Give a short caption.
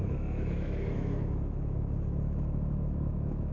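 Scooter engine running through traffic, its pitch falling several times as it slows.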